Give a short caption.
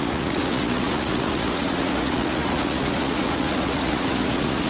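Steady rushing noise of a winter-storm ambience track, even throughout, with faint scattered ticks on top.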